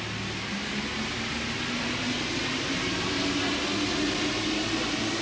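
Paris Metro train pulling out of the station behind platform screen doors, its motors whining with a pitch that rises steadily as it accelerates, over a rushing rumble that grows a little louder.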